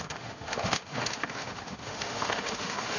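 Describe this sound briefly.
Dry kindling twigs rustling and clicking as they are handled in a pile.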